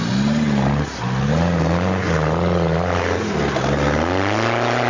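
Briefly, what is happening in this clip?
Off-road trial vehicle's engine revving up and down again and again under load.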